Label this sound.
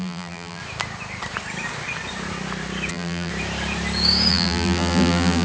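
vehicle engine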